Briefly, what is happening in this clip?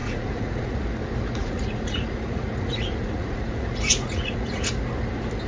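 Budgerigars chirping.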